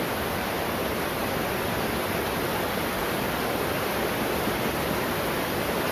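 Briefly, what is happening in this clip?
Heavy rain falling steadily, a dense even hiss with no sudden sounds.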